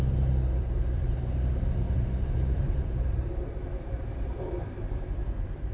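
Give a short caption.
Car driving on a dirt road: a steady engine note over low road rumble.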